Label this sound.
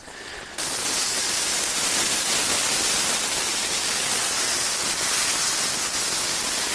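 outdoor ambience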